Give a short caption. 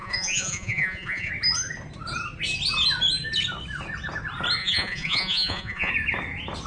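Several caged oriental magpie-robins singing over one another without pause: a dense mix of loud whistled phrases, pitch glides and fast runs of repeated notes.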